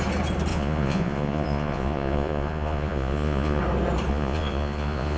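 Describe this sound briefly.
Heavy diesel engine of an earthmoving machine cutting a firebreak, running steadily with a low drone.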